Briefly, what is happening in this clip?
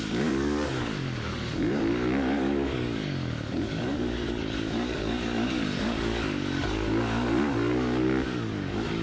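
KTM motocross bike's engine revving hard and backing off over and over.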